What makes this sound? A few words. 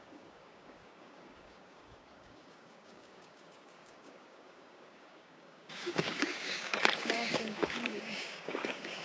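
footsteps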